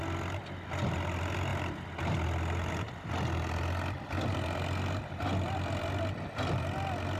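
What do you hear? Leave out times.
Powertrac tractor's diesel engine running steadily.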